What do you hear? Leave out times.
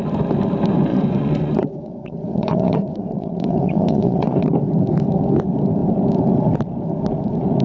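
Steady, muffled rumble of a bicycle riding on wet pavement, picked up by a camera mounted on the bike, with occasional sharp knocks and rattles over bumps.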